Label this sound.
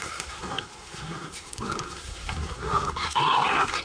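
puppies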